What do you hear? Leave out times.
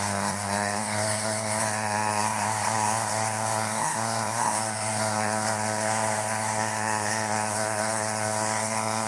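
Small petrol engine of a 68 cc mini weeder running at a steady high speed under load while its rotary tines churn soil.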